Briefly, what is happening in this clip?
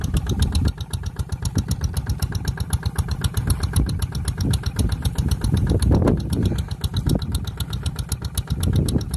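Single-cylinder diesel engine of a Quick G1000 two-wheel hand tractor running with a rapid, steady firing beat while it ploughs through deep paddy mud, with brief louder surges now and then.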